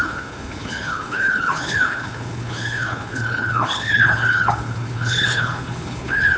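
Young kitten mewing repeatedly in short, high-pitched cries that fall in pitch, about two a second, while its rear is rubbed with a tissue to make it pass stool.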